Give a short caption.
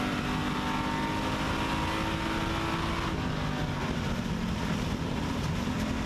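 WISSOTA Street Stock dirt-track race car's V8 engine at racing speed, heard from inside the car.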